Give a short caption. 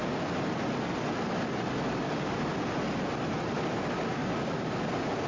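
Electric commuter train running in an underground station, with a continuous rolling rumble.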